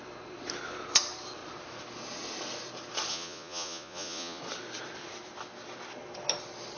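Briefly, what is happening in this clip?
Scattered light metal clicks and knocks as steel parallels are handled and lifted out of a milling-machine vise.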